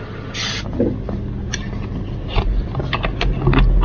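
A thin electrical wire being pulled and handled against plastic dashboard trim. A short rustling scrape comes about half a second in, then scattered light clicks and taps.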